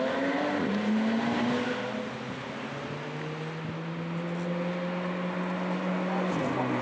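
McLaren Senna's twin-turbo V8 accelerating away: the revs climb, drop suddenly with a gear change about half a second in, and climb again. It then holds a steady note and drops in pitch suddenly near the end.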